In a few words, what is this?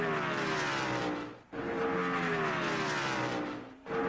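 race car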